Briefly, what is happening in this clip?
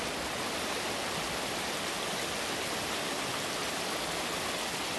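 Shallow mountain river running over stones and cobbles in a riffle, a steady sound of flowing water.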